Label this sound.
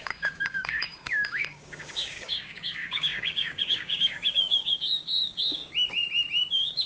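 birds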